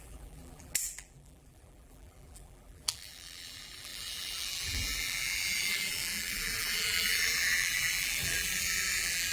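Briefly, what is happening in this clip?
HTC AT-522 rechargeable hair trimmer's motor and blades buzzing steadily.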